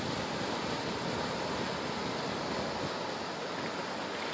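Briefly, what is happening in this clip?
Ocean surf breaking and washing up the beach: a continuous rushing that swells and eases.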